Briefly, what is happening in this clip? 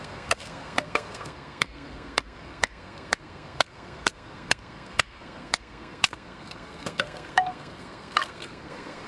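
Batoning: a wooden baton strikes the spine of a fixed-blade knife set into a stick of firewood, driving the blade down to split the wood.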